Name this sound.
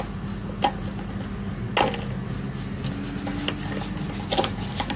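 screwdriver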